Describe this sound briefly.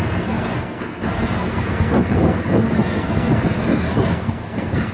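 Running noise inside the cab of a moving WAG-7 electric locomotive: a steady rumble and clatter over the track.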